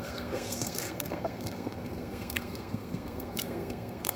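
A person chewing a mouthful of soft food, spaghetti in tomato sauce, close to the microphone, with irregular small wet clicks and smacks from the mouth.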